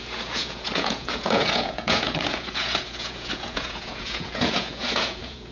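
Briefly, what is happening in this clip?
A corgi nosing, pushing and tossing a closed cardboard box with biscuits inside, used as a treat puzzle: the box gives irregular knocks, scrapes and rattles throughout.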